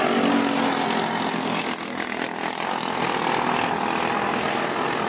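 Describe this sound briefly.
Racing kart engines running at speed around the track, their buzzing note swelling and fading as karts go by.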